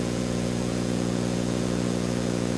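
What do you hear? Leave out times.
A steady low hum with a stack of overtones over even hiss, unchanging throughout.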